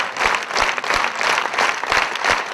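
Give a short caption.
Audience applause.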